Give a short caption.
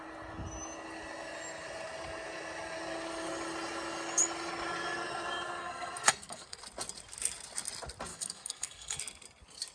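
Level crossing barrier machines whining steadily as the booms lift.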